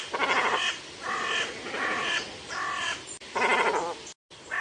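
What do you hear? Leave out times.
Cormorants calling: short harsh calls in quick runs of four to six notes.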